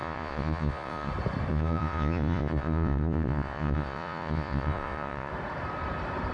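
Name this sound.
back-up alarm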